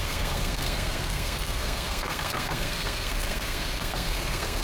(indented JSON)
{
  "date": "2010-07-23 09:20:00",
  "description": "Bonaforth, leichter Sommerregen, unter dem Backhaus",
  "latitude": "51.40",
  "longitude": "9.63",
  "altitude": "134",
  "timezone": "Europe/Berlin"
}